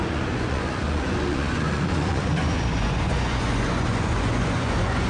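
City street traffic: a steady low rumble of cars.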